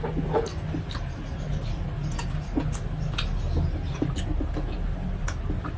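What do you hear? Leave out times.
Close-miked eating sounds: irregular wet mouth clicks and smacks from chewing food eaten by hand, over a low steady hum.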